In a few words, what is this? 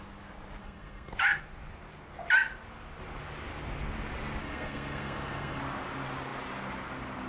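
dog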